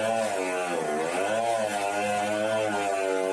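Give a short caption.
An engine running without a break.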